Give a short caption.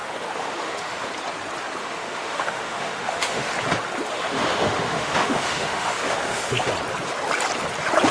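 River water flowing steadily.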